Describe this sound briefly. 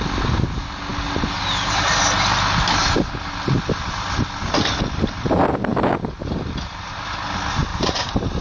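Volvo timber lorry's diesel engine running and driving a Loglift 96S crane's hydraulics, its sound swelling and easing as the crane swings, with several sharp knocks of pulpwood logs striking together as the grapple loads them.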